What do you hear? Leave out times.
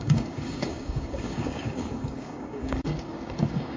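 Conch shell being struck to break it open and free the animal inside.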